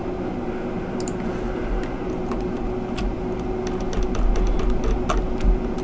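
Computer keyboard and mouse clicking: scattered clicks that bunch into a quick irregular run in the second half, over a steady low hum.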